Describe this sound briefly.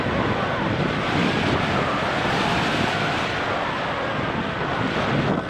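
Wind rushing over the onboard camera of a Bixler 3 RC foam plane in flight, with the whine of its electric brushless motor and propeller held at a throttled-back setting, the pitch drifting slowly up and down.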